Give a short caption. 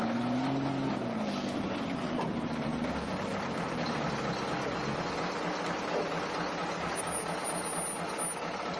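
Heavy multi-axle military truck's diesel engine running as the truck crawls through soft dirt.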